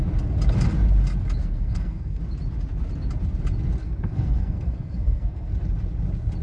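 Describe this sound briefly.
Car engine running at a low steady drone, heard from inside the cab as it drives down a rough gravel track. Tyre and road noise runs underneath, with scattered knocks and rattles from stones and the bumpy surface.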